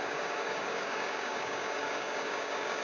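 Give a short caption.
A vehicle engine running steadily.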